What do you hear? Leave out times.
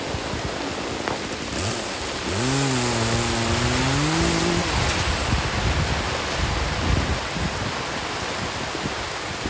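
Steady rushing of a heavy rainstorm and gusting wind.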